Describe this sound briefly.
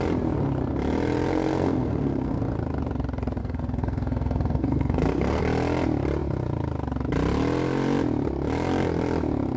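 ATV engine running steadily at low speed.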